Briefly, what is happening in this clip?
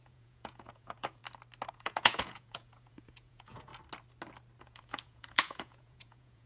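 Clear plastic blister packaging crinkling and crackling as a toy figure is worked out of its tray by hand. Scattered clicks and crackles come first.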